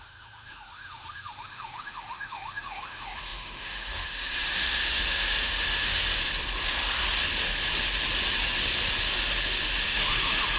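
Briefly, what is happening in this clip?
Motorcycle escort siren.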